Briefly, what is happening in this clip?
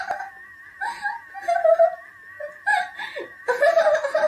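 A young woman's ticklish laughter.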